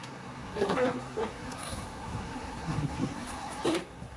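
Ratcheting wrench clicking as it turns a thread tap, chasing paint, primer and POR15 out of a bolt hole in a car's frame rail, with a few sharp clicks and knocks. A steady mechanical hum sits underneath and stops about halfway.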